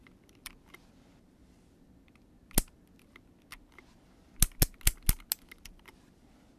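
Clear plastic keycaps being pulled off a mechanical keyboard's switches with a wire keycap puller: sharp plastic clicks and clacks. There is one loud click about two and a half seconds in, then four quick loud clicks a couple of seconds later, with lighter ticks between.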